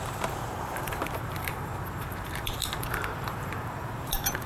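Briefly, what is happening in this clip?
Irregular small clicks and clinks of a flathead screwdriver prying at a plastic wiring connector to free the ignition switch plug, over a steady low hum.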